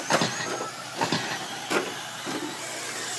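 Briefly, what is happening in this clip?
Radio-controlled short course trucks racing on a dirt track, their motors whining and rising and falling in pitch with the throttle.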